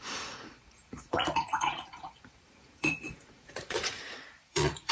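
Metal watercolour paint tins and palettes being picked up, moved and set down on a table: a brief rustle, then a run of clinks and knocks, the loudest near the end.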